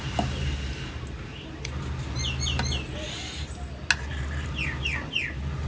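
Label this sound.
bird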